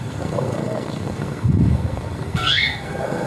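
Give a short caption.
Domestic cat purring steadily while nuzzling and kneading a blanket.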